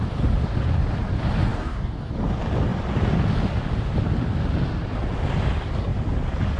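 Heavy wind buffeting on the microphone of a camera moving downhill on skis, with the hiss of skis sliding over groomed snow swelling and fading a few times through the turns.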